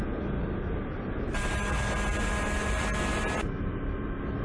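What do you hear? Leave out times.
Sport motorcycle engine running steadily at road speed, with wind rushing over the microphone.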